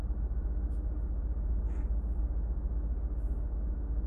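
Steady low machinery hum, with a few faint light taps over it.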